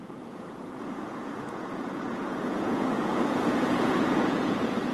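Recorded ocean-wave sound played through a Dreamegg D3 Pro white noise machine's speaker: one swell of surf that builds over about three seconds and then recedes.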